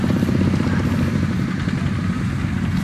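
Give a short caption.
Two-wheel walking tractor's single-cylinder diesel engine running steadily while pulling a heavily loaded trailer past.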